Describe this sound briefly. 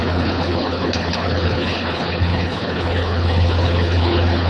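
Steady low machine hum with an even hiss, like a running electric motor.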